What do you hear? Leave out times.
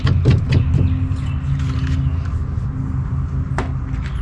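Cordless drill spinning up and boring a new hole through a canoe gunwale into a block of sacrificial wood beneath, running steadily with a high whine.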